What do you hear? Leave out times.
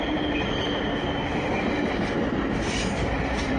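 GO Transit bilevel passenger coaches rolling past along the platform: a steady rail rumble with thin, drawn-out wheel squeals.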